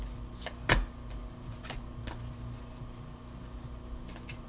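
A deck of cards being shuffled and handled by hand: scattered soft clicks and flicks, the loudest a sharp tap about half a second in, over a steady low hum.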